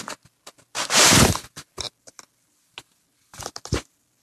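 Handling noise right against a phone's microphone: a loud rubbing scrape about a second in, then scattered clicks and knocks, the last one loud near the end.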